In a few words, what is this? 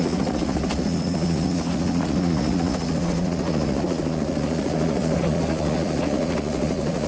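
helicopter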